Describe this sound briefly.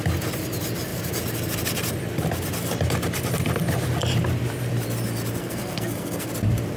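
Paintbrush scrubbing and dabbing PVA glue over a textured model embankment: a soft, irregular scratching of bristles.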